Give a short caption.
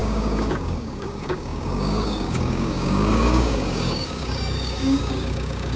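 Diesel engine of a JCB 3DX backhoe loader revving up and down as the loader bucket digs into sand and lifts.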